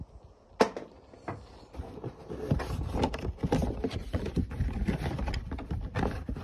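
Plastic air filter and airbox on a Ford Focus 1.0 EcoBoost being handled as the filter is worked into the housing: a sharp click about half a second in, then a run of clicks, knocks and plastic scraping.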